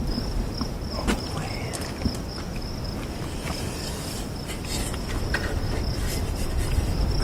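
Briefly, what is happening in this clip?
A steady high-pitched insect trill in the background, with a few light clicks of a wrench and exhaust fittings being handled.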